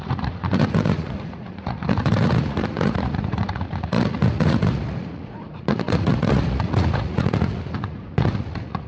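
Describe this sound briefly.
Barrage of aerial firework shells bursting in rapid succession, many reports overlapping into a continuous crackle and boom.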